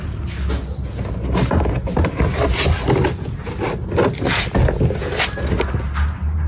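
Plastic door trim panel of a Naza Citra being worked loose from the door by hand: irregular plastic clicks and knocks with scraping, the sharpest about one and a half seconds in and again around four and a half seconds in.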